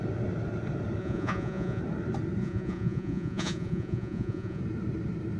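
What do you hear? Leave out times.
Homemade foundry furnace firing, a steady, loud rushing noise throughout. A few light metallic clinks come from the spent aluminium cartridge casings as they are handled.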